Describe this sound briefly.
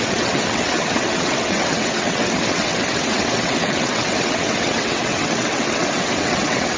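Mountain stream running high and fast, water rushing steadily over rocks and small cascades.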